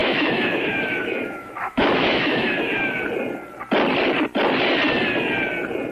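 Pistol shots about two seconds apart, each followed by a long falling ricochet whine, with a shorter crack just before the last one.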